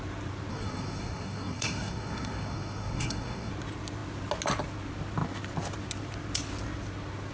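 Small sharp clicks of steel pliers and a fishing hook being handled: one loud click about two seconds in, a quick cluster of clicks around four and a half seconds, then a few fainter ticks.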